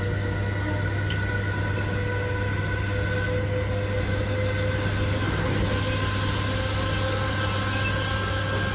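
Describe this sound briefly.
Interior of a British Rail Class 317 electric multiple unit running at speed: a steady rumble of wheels on track under a constant low hum, with a whine of several tones that slowly rise in pitch.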